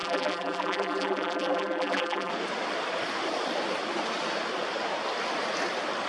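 Steady rush of choppy sea water, an even wash with no distinct splashes and no engine tone standing out.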